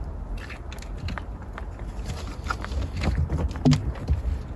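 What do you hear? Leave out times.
Young rabbits moving about on the wire-mesh floor of a wooden hutch: light, scattered clicks and pattering.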